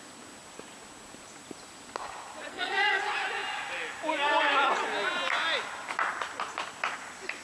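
Voices calling out across the field, followed by a string of sharp, irregular knocks, the loudest sounds here.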